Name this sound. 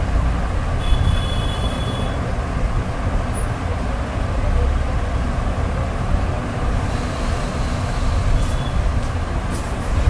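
background noise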